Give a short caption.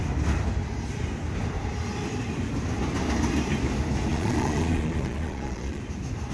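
Intermodal freight cars rolling past close by at speed: a steady loud rumble with wheels clacking over the rail joints.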